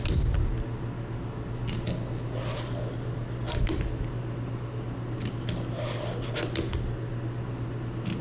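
A fingerboard being popped, grinded along a ledge and landed on a desk: about six clusters of light clicks and clacks from the small board's deck and wheels, often in pairs, a second or two apart.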